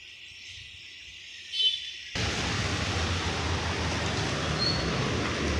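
Outdoor street ambience: at first quiet, with a faint high-pitched hum and one short chirp just before two seconds in. About two and a half seconds in, a sudden steady rushing noise, much louder and spread from deep to high, takes over and holds.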